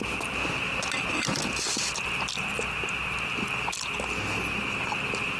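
Spoon and tableware clicking and scraping during a meal: scattered sharp clicks with a few short scraping noises, over a steady high-pitched hum.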